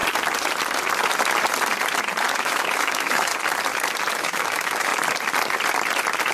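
Audience applauding: many hands clapping together at a steady, even level.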